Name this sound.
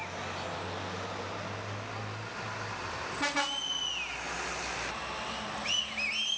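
truck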